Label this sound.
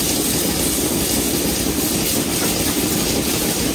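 water spray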